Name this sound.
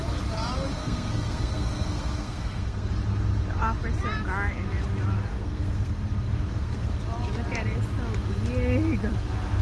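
forklift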